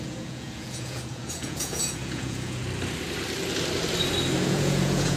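A motor vehicle's engine running steadily, growing louder and higher in pitch over the last two seconds, with a few light metallic clinks about a second in.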